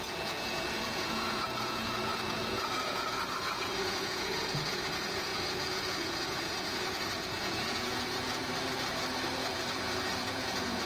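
Countertop blender running steadily, grinding almonds and cashew nuts with a little water into a coarse crust mix; it is not a high-speed blender. The motor stops right at the end.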